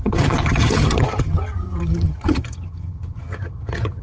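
Phone handled and moved around inside a car: a quick run of loud knocks and rustles in the first second and a half. Then a voice holds one note for under a second, over a low steady hum.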